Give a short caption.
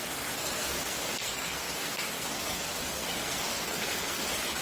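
Steady rain falling and pattering on hard surfaces, with a stream of runoff pouring off a roof edge and splashing onto stone steps.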